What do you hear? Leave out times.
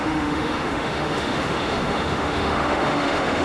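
Steady outdoor background hum with a small bird chirping in a quick repeated pattern.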